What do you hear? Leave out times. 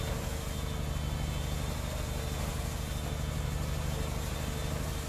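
Shotcrete spraying rig running steadily as it sprays concrete: a constant low engine drone with a steady hiss above it.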